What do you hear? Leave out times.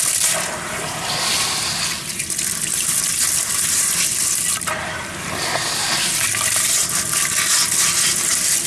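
Hands squeezing and kneading a heap of gritty red dirt under muddy water in a tub, giving loud wet squelching and sloshing.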